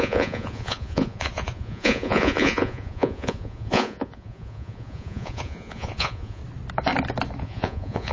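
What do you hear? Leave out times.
Hard plastic toy-train playset pieces being handled, clicking and clattering in short bursts.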